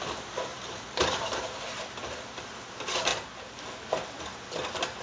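Ginger-garlic paste, onion and whole spices frying in oil in a pan, sizzling steadily, with a spoon scraping against the pan a few times as the mixture is stirred.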